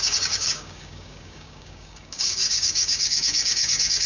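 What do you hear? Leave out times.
Wire brush scrubbing a rusty hand-drill part wet in a tray of vinegar.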